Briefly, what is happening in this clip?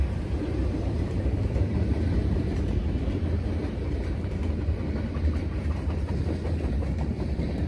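Freight train cars rolling past at speed: a steady heavy rumble of steel wheels on rail with clickety-clack over the rail joints.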